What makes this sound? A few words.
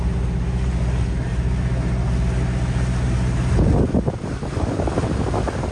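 boat engine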